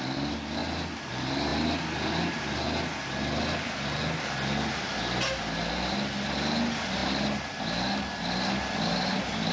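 Heavy diesel engine of a loaded log truck running, its sound pulsing about twice a second. One sharp click comes a little past halfway.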